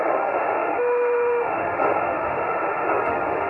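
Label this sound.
radio receiver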